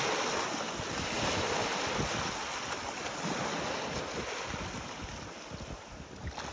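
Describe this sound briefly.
Small lake waves washing in and breaking over rocks and pebbles on a stony shore, with wind buffeting the microphone.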